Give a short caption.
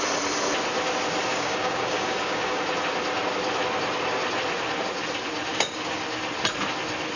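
K&T milling machine with a roughing end mill cutting across the head of a steel railroad rail: a steady, grinding, rasping cut over the running mill's gearing.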